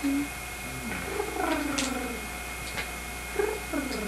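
Baby raccoons vocalizing: a few short chirps, then a longer whimpering call that falls in pitch, and another falling call near the end, with a couple of light clicks.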